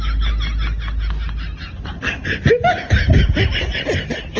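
A person laughing hard, in a quick, high-pitched run of 'ha-ha' sounds that keeps going almost without a break.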